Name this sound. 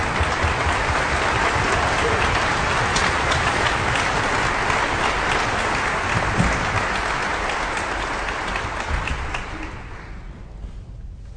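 audience applause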